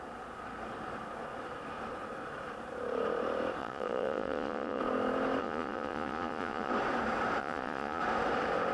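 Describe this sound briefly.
Dirt bike engine heard on board while riding a dirt track.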